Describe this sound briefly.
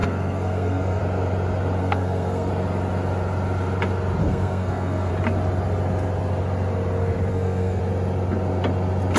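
Compact track loader's diesel engine running steadily under load while its hydraulic auger attachment drills a post hole into frozen ground.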